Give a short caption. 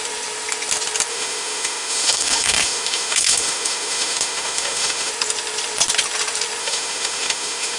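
Hand tools clicking and clinking against a metal oil cooler line fitting as a new fitting is put on and tightened.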